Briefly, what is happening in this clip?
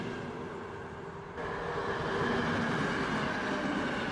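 A bird gives a series of short falling chirps over a low hum.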